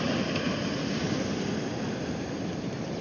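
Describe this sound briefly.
Steady wash of low surf on a sand beach, with wind noise on the microphone.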